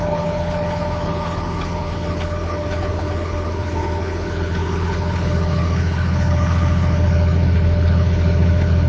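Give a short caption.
Case IH tractor's diesel engine running steadily while pulling a planter through the field, heard from inside the cab: a deep, even drone with a steady whine on top.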